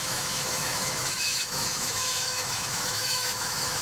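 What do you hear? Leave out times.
Sawmill band saw running, its blade ripping lengthwise through a bark-covered log. A loud, steady noise that runs without a break.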